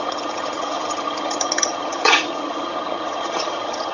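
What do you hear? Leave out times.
Scattered small clicks and taps of metal screws, a hex driver and frame plates being handled during assembly.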